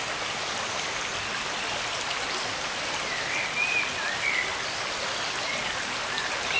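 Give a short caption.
Shallow stream babbling steadily over stones.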